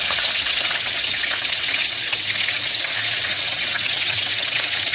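Garlic cloves frying in hot oil with fennel seeds and curry leaves: a steady sizzle with fine crackling.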